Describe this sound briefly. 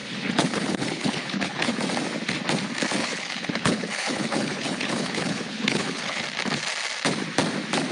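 Fireworks finale barrage: aerial shells launching and bursting in quick succession, a dense run of bangs and crackle.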